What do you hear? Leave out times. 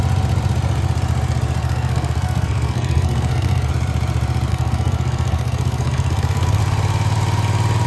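Gas-engined stand-on leaf blower running at full throttle, its engine drone steady under a fan whine that climbs in pitch in steps as it moves along blowing leaves.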